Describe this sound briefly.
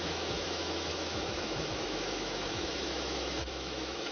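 Pork ribs and winter melon sizzling steadily in a pan as the braising sauce cooks down, over a steady low hum.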